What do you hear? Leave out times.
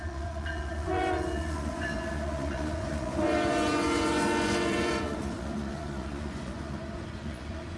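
Union Pacific diesel freight locomotives blowing their air horn for the grade crossing, a chord of several notes.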